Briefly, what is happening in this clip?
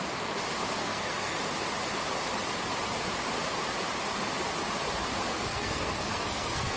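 Shallow rocky stream rushing steadily over stones and small cascades, an even, unbroken rush of water.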